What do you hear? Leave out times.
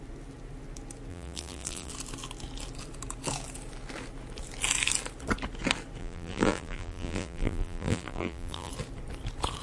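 Close-miked eating: crisp crunching bites and chewing.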